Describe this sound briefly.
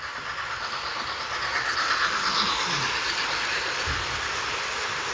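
00-scale model train rolling past on the garden layout's track, its wheels making a steady rushing clatter on the rails.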